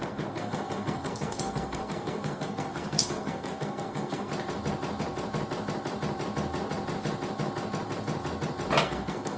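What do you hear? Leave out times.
A CNY E900 computerized embroidery machine stitching a design, its needle running in a fast, steady rhythm over a constant motor hum.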